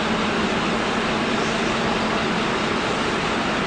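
Steady low hiss of background room tone, with a faint low hum running under it.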